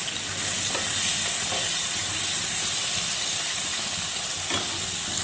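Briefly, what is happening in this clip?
Chicken pieces coated in arrowroot sizzling steadily in hot frying oil while a metal spatula stirs and turns them, with a few light clicks of the spatula against the pan.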